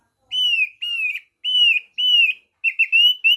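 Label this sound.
songbird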